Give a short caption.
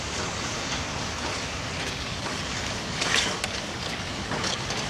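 Steady rain falling, an even hiss.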